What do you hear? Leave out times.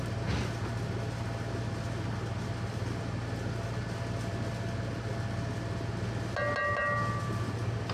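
Steady low mechanical hum of a kitchen appliance running.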